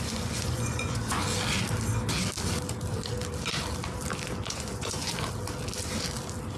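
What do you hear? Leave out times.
Wire whisk beating flour into a wet banana batter in a glass bowl, its wires clicking against the glass.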